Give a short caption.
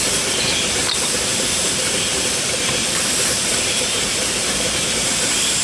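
Coffee beans being cranked through a hand coffee grinder: a dense, irregular crunching and crackling.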